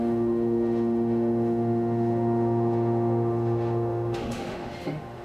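The pump motor of a 1970 Burlington Dover hydraulic elevator runs with a loud, steady hum as the car rises. A little over four seconds in, the hum cuts off with a knock as the car stops at the floor, followed by a few softer knocks.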